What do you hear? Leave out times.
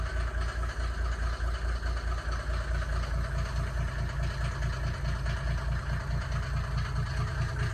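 Mercedes G W460 300 TD turbodiesel engine idling steadily, an even, rapid low pulse.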